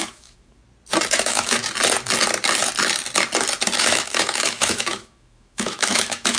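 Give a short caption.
A steel kitchen knife and a white ceramic knife scrape and press through a heap of dry, coarse beach sand on sandpaper, making a gritty crunching.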